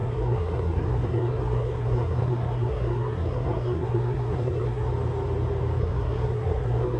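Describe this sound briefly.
Steady low mechanical hum with a constant drone that never changes.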